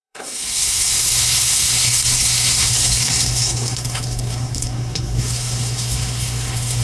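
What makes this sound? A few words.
frying pan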